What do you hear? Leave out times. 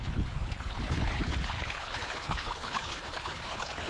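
Steady rain falling.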